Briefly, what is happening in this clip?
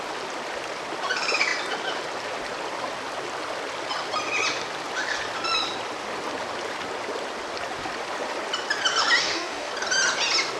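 Shallow stream running over stones, a steady rushing.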